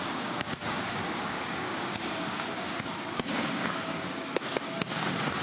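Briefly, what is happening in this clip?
Aerial fireworks shells bursting at a distance: a dozen or so sharp bangs at uneven intervals over a steady rush of background noise.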